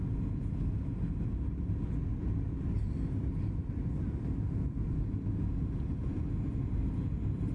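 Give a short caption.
Airliner cabin noise on final approach: a steady low rumble of the jet engines and airflow, with a faint steady whine.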